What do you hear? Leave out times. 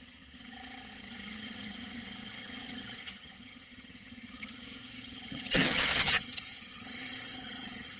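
Quad (ATV) engines running at a steady moderate level.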